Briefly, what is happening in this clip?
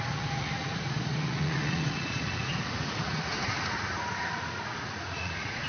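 Steady road traffic noise with a low engine rumble.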